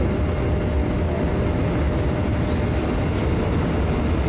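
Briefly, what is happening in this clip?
Steady cabin noise inside a Boeing 747-400 airliner in flight: a continuous, even rush of engine and airflow noise, heaviest in the low end, with a faint steady hum on top.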